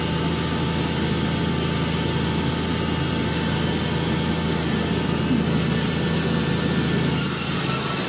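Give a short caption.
Wimmer horizontal band sawmill running, its band blade sawing lengthwise through a large log: a steady machine noise with the hiss of the cut.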